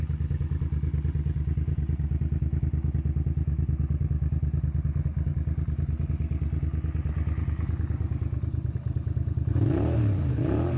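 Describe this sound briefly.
1999 Suzuki SV650's 645 cc 90-degree V-twin idling steadily through an Arrow aftermarket exhaust.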